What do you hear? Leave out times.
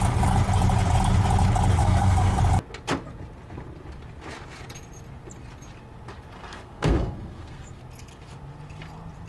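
Car engine running loudly.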